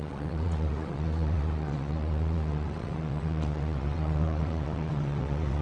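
Steady low mechanical rumble with a constant hum, under general background noise.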